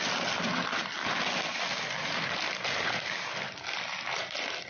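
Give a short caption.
Nylon drawstring bag and clear plastic wrapping rustling and crinkling as a tripod is pulled out of the bag, with irregular small crackles throughout.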